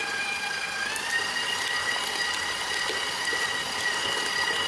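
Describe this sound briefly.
KitchenAid Artisan stand mixer's motor running with a steady whine as it beats yeasted oliebol batter in its steel bowl.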